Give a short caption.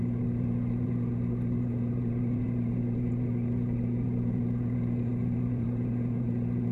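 Steady low electric hum of reef-aquarium pumps, heard through the water by an underwater camera: an even drone with a deep tone and its overtone that never changes.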